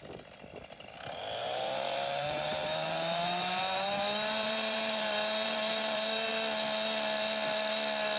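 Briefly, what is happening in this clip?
Husqvarna 350's 50cc two-stroke chainsaw engine running on a freshly fitted chain. It idles briefly.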